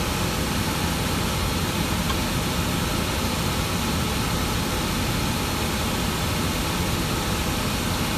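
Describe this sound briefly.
Steady low rumble with an even hiss inside a parked semi-truck's cab: the truck's diesel engine idling with the cab fan running.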